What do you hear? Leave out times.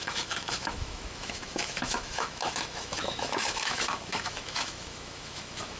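Clear plastic blister packaging and a cardboard box being handled as the contents are pulled out: irregular crackles and clicks.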